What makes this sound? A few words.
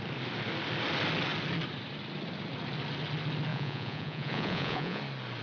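motorcycle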